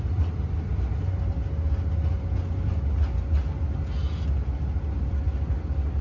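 A Boeing 787 Dreamliner rolling down the runway in its landing rollout, heard inside the flight deck: a loud, steady deep rumble with a few light bumps. A faint thin steady tone joins about a second in.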